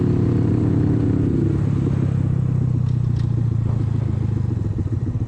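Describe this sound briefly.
Honda Grom's 125 cc single-cylinder four-stroke engine heard on board while riding. Its pitch rises and falls with the throttle and gear changes.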